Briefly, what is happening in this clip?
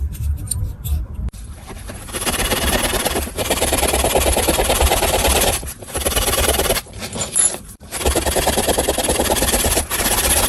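Steel wool scrubbing rust off a steel pocket-knife part.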